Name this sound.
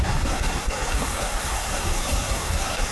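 bicycle riding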